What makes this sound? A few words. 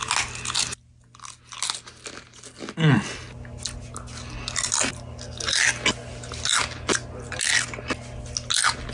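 eating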